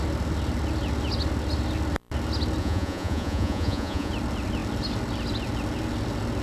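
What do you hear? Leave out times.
Small birds chirping in short, scattered high calls over a steady low rumble.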